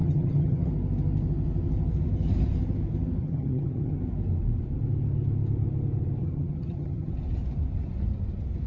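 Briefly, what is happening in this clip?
Diesel route bus running, heard from inside the passenger cabin: engine and road noise building as the bus pulls away and picks up speed.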